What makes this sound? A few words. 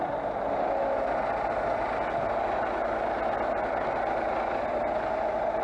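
vehicle engine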